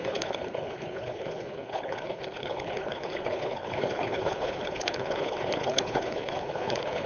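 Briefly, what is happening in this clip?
Mountain bike rolling over a dirt trail: a steady rumble of tyres and drivetrain with rattles, and sharp knocks from bumps now and then, heard from a camera mounted on the bike or rider.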